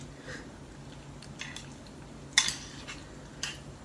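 Close-up eating sounds of someone chewing noodles, with a sharp click of chopsticks against a ceramic bowl about two and a half seconds in and a smaller one near the end, over a steady low hum.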